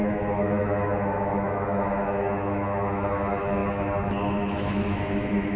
If we dont sing along, we wont get caught...
(2 nice guys downstairs, Dusan) in spontaneous sing session